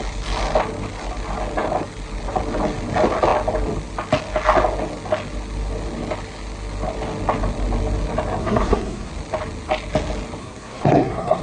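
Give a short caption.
Food being stirred in a sizzling frying pan, a spoon or spatula scraping and clinking against the pan at irregular intervals.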